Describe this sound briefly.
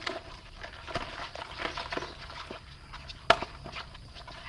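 Scattered knocks, clicks and rustles as a wire-framed mesh fish trap and its live catch of catfish, snakehead and crabs are shaken out and handled in a plastic tub.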